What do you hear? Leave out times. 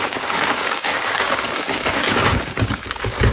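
Plastic bubble mailer crinkling as it is handled and opened, with clear plastic packets of craft supplies rustling as they are pulled out. The crinkling is irregular and continuous.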